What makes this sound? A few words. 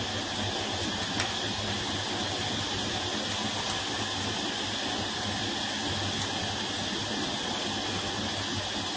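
hiss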